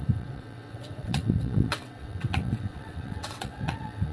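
Push buttons on a karaoke amplifier's front panel clicking as they are pressed, several separate clicks with some low knocking from the hand, over a steady low hum.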